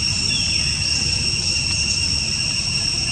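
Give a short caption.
Steady high-pitched insect drone holding one even pitch throughout.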